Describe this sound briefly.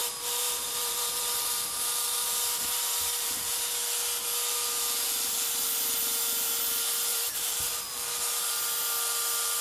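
Chicago Electric finger sander (a narrow-belt electric file) running steadily with a constant motor whine, its belt hissing against carved wood as it sands the snout of a small carved bear.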